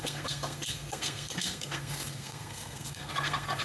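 Fingernail scratching the coating off a scratch-off lottery ticket. Scattered scratches in the first two seconds, then rapid scratching starts about three seconds in.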